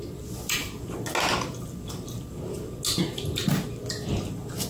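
Close-up eating sounds of mussels being eaten: a handful of short, wet mouth smacks and clicks, the loudest about one and a half seconds in and others around three to five seconds.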